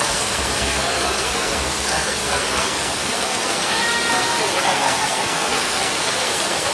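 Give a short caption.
Swim-meet crowd cheering and shouting in an echoing indoor pool hall over a steady rushing din.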